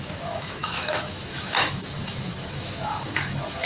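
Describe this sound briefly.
Scattered sharp clicks and light handling noises as hands press and work the fabric of a scuba BCD around its dump-valve opening.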